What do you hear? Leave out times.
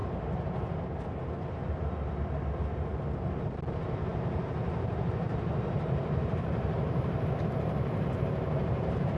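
Kenworth W900L semi truck's engine and road noise heard from inside the cab, a steady unbroken drone while driving.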